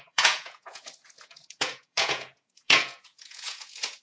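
Plastic packaging from a trading-card tin being torn and crumpled, in a string of short irregular crinkling bursts.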